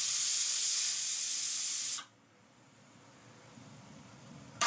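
Pressure cooker whistles: a loud hiss of escaping steam that cuts off about two seconds in, a quieter stretch, then a second loud hiss starting near the end.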